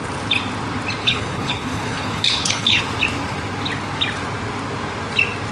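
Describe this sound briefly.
Budgie feeding on a millet spray.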